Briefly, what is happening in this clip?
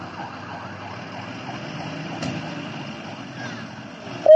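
Mercedes Atego fire engines leaving on an alarm call: diesel engine revving as a truck pulls away.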